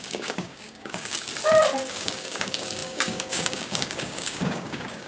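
Bubble wrap and plastic film crinkling and crackling as they are handled and cut on a box, with a brief pitched squeak about one and a half seconds in.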